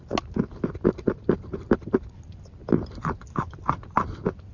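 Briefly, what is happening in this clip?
Close-miked biting and chewing of a chunk of chalk.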